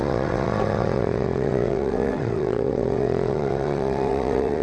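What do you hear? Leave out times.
ATV engine revving up and down under load in sand and mud.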